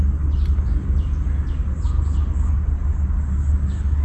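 Outdoor ambience: a bird repeating short, high chirps that each slide downward, over a steady low rumble.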